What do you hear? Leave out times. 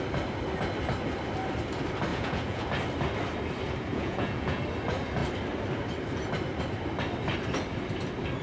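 Loaded open coal wagons of a freight train rolling past, a steady rolling noise with the wheels clicking over the rail joints throughout.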